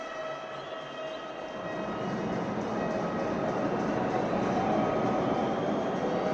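Arena crowd noise: a steady din with faint held tones running through it. It grows louder about one and a half seconds in.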